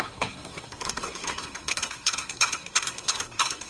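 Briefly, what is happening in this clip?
Wire whisk stirring grits in a stainless steel saucepan.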